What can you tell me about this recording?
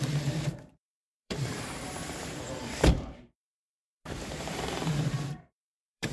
Sound effects > Objects / House appliances
WNDWPlas-Samsung Galaxy Smartphone, CU Double Hung Window, Slide Open, Close Nicholas Judy TDC
A double-hung window sliding open and closed. Recorded at Lowe's.
open, slide